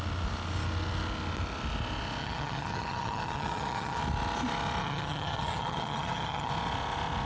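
Electric motor of a radio-controlled model boat running with a steady whine that grows louder about halfway through as the boat comes close, over a low rumble.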